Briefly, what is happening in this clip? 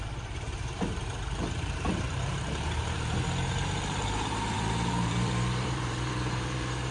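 John Deere tractor's diesel engine running while the tractor rides on its rear wheels with the front end lifted.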